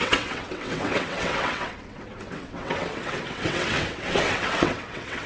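Tissue paper rustling and crinkling as a handbag is unwrapped and lifted out of its box, in uneven spells with a short lull a little past one and a half seconds in.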